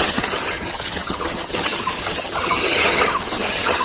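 Steady high-pitched buzz of insects in forest, with faint rustles and steps of someone walking through the undergrowth.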